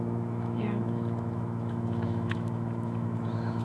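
A steady low machine hum with even overtones, unchanging throughout, with a few faint clicks over it.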